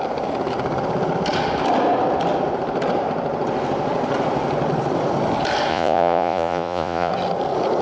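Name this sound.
skateboard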